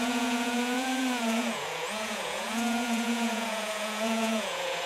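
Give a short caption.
FPV drone's electric motors and propellers whining, the pitch rising and falling with throttle. It holds a steady hum for long stretches.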